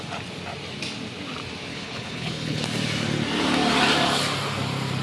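A motor vehicle passing by, its engine sound swelling to a peak about three and a half seconds in and then fading, over steady outdoor background noise.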